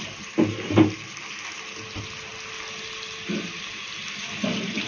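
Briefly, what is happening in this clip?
Marinated chicken leg pieces sizzling as they fry in oil in a kadai, a steady hiss.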